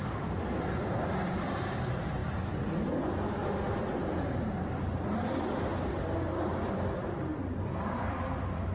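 Several supercar engines running at once and being revved, their pitch rising and falling again and again over one another, inside a large hall.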